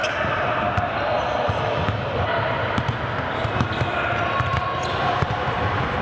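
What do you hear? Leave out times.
Live basketball scrimmage sound: a ball bouncing on a hardwood gym floor with repeated sharp thuds, under continuous overlapping voices of players and onlookers calling out in a large gym.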